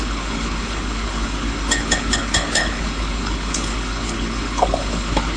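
A run of five quick, lightly ringing taps about two seconds in, then a few softer clicks and knocks: baking powder being spooned and tapped into a glass mixing bowl. A steady low hum runs underneath.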